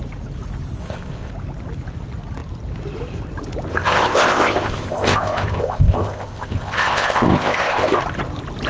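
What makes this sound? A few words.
water splashing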